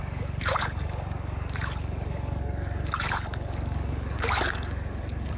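Small sea waves splashing against a camera held at the water's surface: four short splashes over a steady low rumble of water and wind on the microphone.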